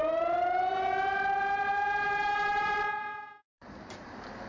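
A siren winds up in pitch and then holds one steady tone for about three seconds, fading out about three and a half seconds in. After a brief gap a steady rushing noise follows.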